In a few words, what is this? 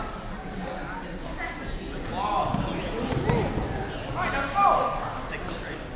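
crowd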